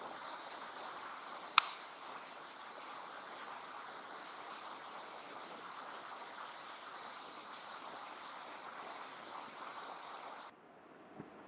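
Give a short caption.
Japanese paradise flycatcher singing from the canopy: a burst of high whistled notes that ends in a quick run of repeated lower notes.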